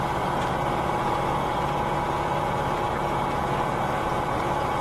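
Flight Design CTSW's Rotax 912 four-cylinder engine idling, a faint, steady hum heard in the cockpit.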